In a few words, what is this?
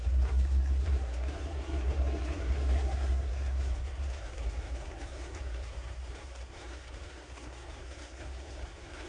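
vehicle engine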